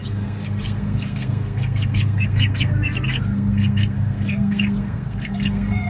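Ducklings peeping: a run of short, high chirps, several a second, over a steady low hum.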